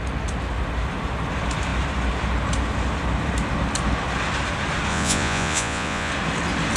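Two BC Rail GE Dash 8 diesel-electric locomotives running past at close range, their engine drone growing louder as they come by, with scattered light clicks from the wheels and rails.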